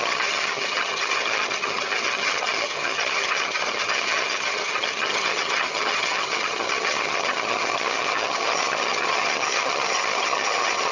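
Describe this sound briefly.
Metal lathe running steadily, turning a cast brass piston, with a constant machine whine.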